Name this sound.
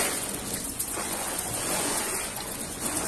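rain and surf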